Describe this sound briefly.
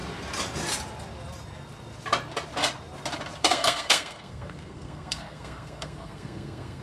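Street-food stall clatter: metal pots, plates and utensils clinking and knocking against a steel counter.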